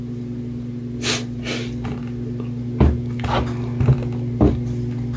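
Leather shoes with thick soles being handled and set down on a desk: two sharp knocks of a sole on the desktop about a second and a half apart, with softer bumps between them. A steady electrical hum runs underneath, and two soft breaths come before the first knock.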